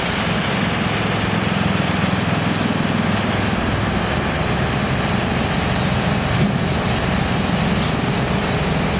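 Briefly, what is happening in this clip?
Drum wood chipper and a tracked excavator running together: steady mechanical noise with a low engine note that shifts in level a few times.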